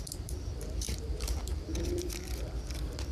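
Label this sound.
battery handling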